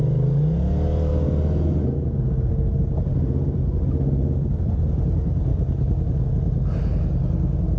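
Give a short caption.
Polaris RZR Turbo S side-by-side engine running under way.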